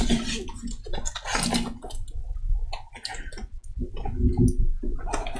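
Crinkling and crackling of a large diamond-painting canvas and its clear plastic cover film as it is handled and turned over, in irregular short clicks.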